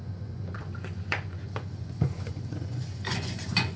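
Wooden spatula stirring ground spices in oil in a small stainless-steel saucepan: a few separate knocks, then quicker scraping and tapping against the pan from about two and a half seconds in.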